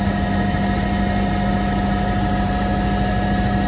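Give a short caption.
Helicopter in flight heard from inside the cabin: a steady, unbroken drone of rotor and engine with a low hum and a faint high whine.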